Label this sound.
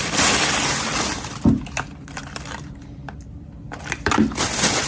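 snack wrapper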